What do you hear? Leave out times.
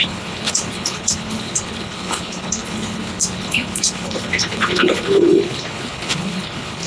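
Rain falling.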